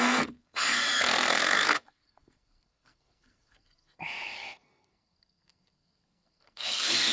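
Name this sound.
impact driver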